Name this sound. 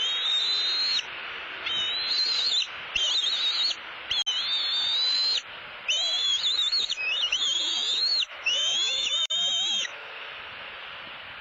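bald eagle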